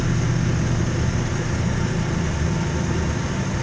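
Steady cockpit noise of a Hawker business jet climbing out just after takeoff with the gear up: an even rush of engine and airflow noise over a low, steady hum.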